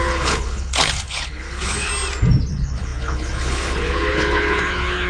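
Cattle mooing: two long calls, one at the start and one past the middle, with two short loud noisy bursts between them and a steady low hum underneath.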